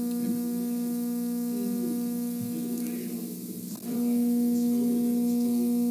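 Steady electrical mains hum, a low constant tone with overtones, from the microphone and sound system. It fades briefly about three and a half seconds in and comes back slightly louder.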